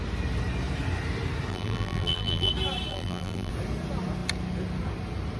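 Steady low rumble of street traffic with faint background voices. Two sharp knife taps on a cutting board come near the end as a green capsicum is cut.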